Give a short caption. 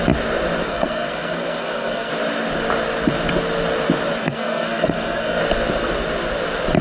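Footsteps and gear movement of an airsoft player walking on a concrete floor.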